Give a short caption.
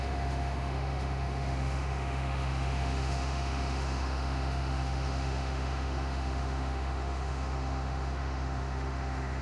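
Ford 5610 tractor's four-cylinder diesel engine running steadily while it pulls a Claas Rollant 46 round baler picking up hay.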